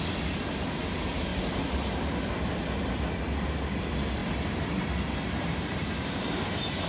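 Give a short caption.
Freight cars rolling past on a curve: steel wheels rumbling steadily on the rails, with high-pitched wheel flange squeal that comes and goes.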